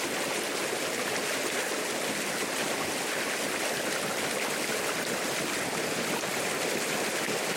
Epar.Od. Aminteou-Petras, Petres, Greece - Vilage of Petres
Περιφέρεια Δυτικής Μακεδονίας, Αποκεντρωμένη Διοίκηση Ηπείρου - Δυτικής Μακεδονίας, Ελλάς, 15 February 2022, ~19:00